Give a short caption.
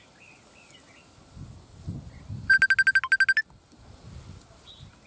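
Red-whiskered bulbuls calling: soft scattered chirps.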